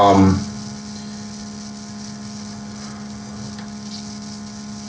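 Steady low electrical hum with a faint hiss, after a brief falling vocal sound from the man in the first half-second.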